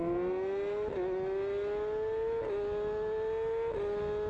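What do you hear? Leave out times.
Sport motorcycle engine heard from on board, accelerating hard through the gears. The revs climb and dip briefly at five quick upshifts, over a low wind rumble.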